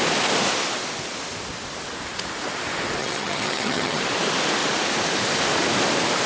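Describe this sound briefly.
Surf breaking and washing up the beach in repeated surges.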